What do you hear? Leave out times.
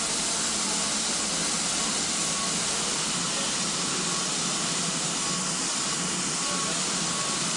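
Steam escaping from a standing BR Britannia-class Pacific steam locomotive: a steady hiss over a low rumble.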